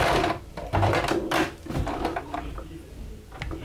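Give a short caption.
Singer Tradition 2282 sewing machine stitching.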